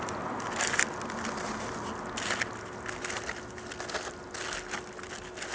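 Gloved hands tossing sauced brisket cubes in aluminium foil: soft handling of the wet meat with a few faint crinkles of the foil, about a second in and midway, over low steady background noise.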